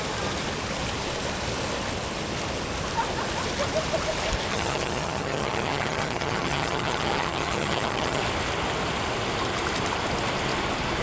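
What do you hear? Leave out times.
River rapids rushing over and around boulders: a steady, loud rush of whitewater.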